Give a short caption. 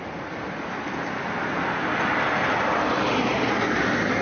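A car driving past on the road.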